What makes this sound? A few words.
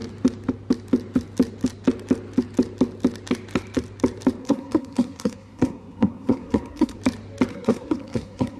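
piston ring compressor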